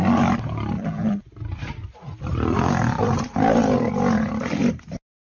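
A lion and a white tiger roaring as they fight, in two long stretches with a short break about two seconds in. The sound cuts off suddenly about five seconds in.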